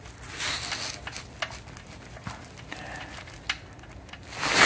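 Oil drain plug being turned out by hand from the oil pan: faint scattered clicks and rustles, then a short louder rush of noise near the end.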